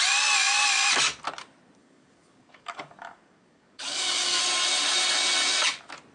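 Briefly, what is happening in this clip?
Cordless electric screwdriver whirring in several short runs, some rising or falling in pitch, as it turns the screws of a coffee machine's housing.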